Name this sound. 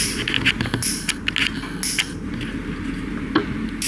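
nail clipper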